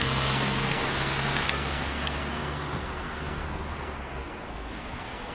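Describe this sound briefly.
City road traffic.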